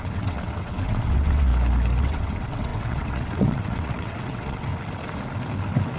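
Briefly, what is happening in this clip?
Squash and moringa leaves simmering in coconut milk in a metal pan: a steady soft bubbling.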